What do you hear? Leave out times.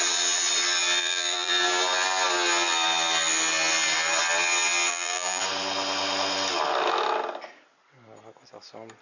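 Small DC motor of a mini wood lathe running with a wooden workpiece spinning while a hand chisel cuts it; the motor's whine wavers up and down in pitch.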